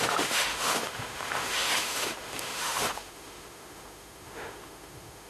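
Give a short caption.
Footsteps crunching through brush and forest undergrowth in two stretches, with a pause and a single knock between them.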